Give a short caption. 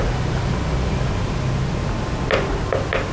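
Pushbutton on an EarthPulse V6 PEMF controller clicking under a thumb as the frequency is stepped up.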